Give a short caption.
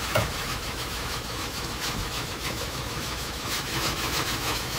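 Scrub sponge rubbing steadily back and forth over a glass-ceramic electric stovetop coated in cleaning paste, working off grime softened by the soak.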